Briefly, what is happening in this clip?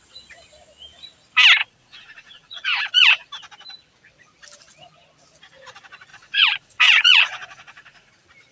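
Jungle babblers calling.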